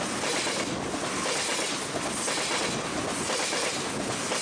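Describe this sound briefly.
Freight train tank cars rolling past at close range: a steady rush of steel wheels on rail with repeated clickety-clack as the wheels cross rail joints.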